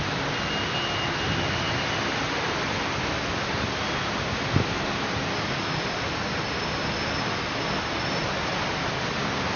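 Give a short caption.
Steady, even rushing noise with no clear rhythm or pitch, with a few faint thin high whistles now and then.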